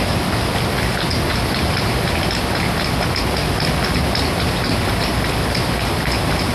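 Cat lapping water from a shallow dish: faint, quick ticks at about four to five a second.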